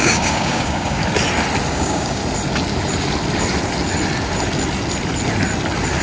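Blood Geyser, an iron-red hot spring geyser, churning and splashing out of sight, heard as a steady low rushing noise. There is a brief knock at the very start.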